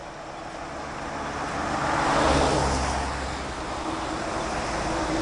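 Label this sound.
vehicle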